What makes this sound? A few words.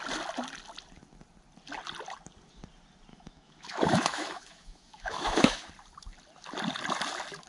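fish splashing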